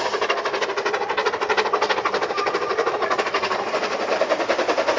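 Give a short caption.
Narrow-gauge steam locomotive.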